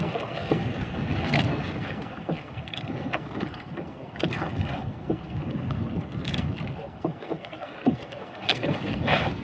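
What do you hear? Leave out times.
Sea water sloshing and slapping against the hull of a small wooden fishing boat, rising and falling with the swell, with wind on the microphone and occasional sharp knocks.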